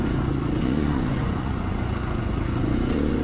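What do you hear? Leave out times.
Husqvarna FE350 dirt bike's single-cylinder four-stroke engine running as the bike is ridden, its revs rising and falling continually with the throttle.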